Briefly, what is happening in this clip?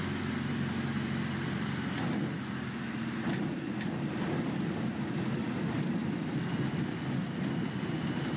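A single-engine floatplane's piston engine and propeller running steadily, heard from inside the cockpit. The engine note shifts in pitch a few times.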